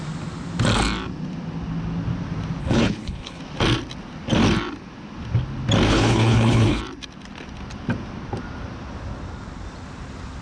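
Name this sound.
electric starter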